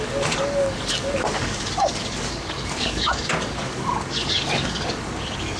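A brood of ducklings peeping: many short, high chirps, irregular and often several a second, with a few softer, lower notes among them.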